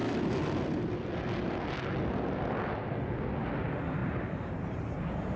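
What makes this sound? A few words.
jet aircraft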